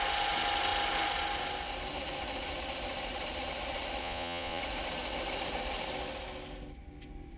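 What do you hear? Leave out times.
Lathe spindle running while a hand graver cuts a small brass part.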